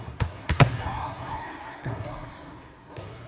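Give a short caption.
A volleyball thudding again and again, bounced and hit on a gym floor: a series of sharp thuds at uneven intervals, ringing in a large hall, with faint voices in the background.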